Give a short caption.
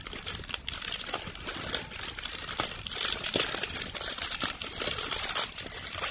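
A plastic snack packet crinkling and crackling irregularly as both hands pull at its sealed top to tear it open.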